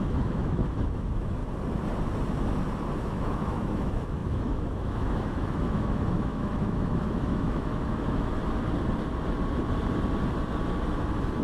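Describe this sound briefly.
Heavy wind rushing over the action-camera microphone of a moving motorcycle, with faint steady engine tones beneath it.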